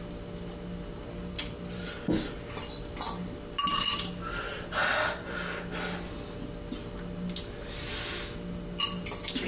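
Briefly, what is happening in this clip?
Eating spicy noodles from a bowl with a fork: scattered clinks and scrapes of the fork against the bowl, between heavy breaths from the chili heat.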